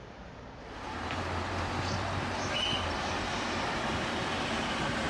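Steady street traffic noise, starting suddenly about half a second in after quiet room tone, with one brief high chirp near the middle.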